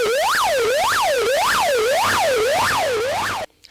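Fire tanker truck's siren wailing fast, its pitch sweeping up and down about twice a second, then cutting off suddenly near the end.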